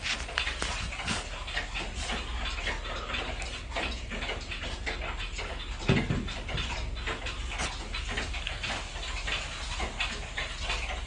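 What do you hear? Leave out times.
1930s Kienzle grandfather clock ticking faintly and steadily.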